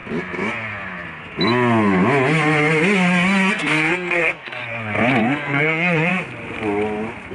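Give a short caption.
Off-road motorcycle engines revving hard in repeated rising and falling throttle bursts as riders struggle up a steep hill climb.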